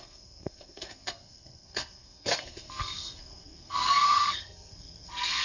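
Hand milking a cow into a steel pail: a few sharp ticks, then, from about halfway, hissing squirts of milk roughly once a second, each with a ringing note from the pail.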